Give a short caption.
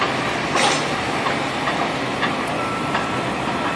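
Steady low rumbling noise.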